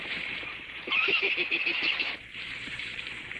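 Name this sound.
laughter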